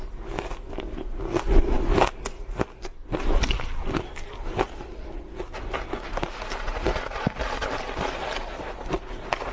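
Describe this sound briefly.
Close-miked biting and crunching of shaved ice dusted with matcha powder, in repeated loud bouts as mouthfuls are chewed, with a metal spoon scraping into the ice mound.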